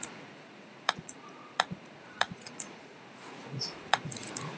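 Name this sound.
keyboard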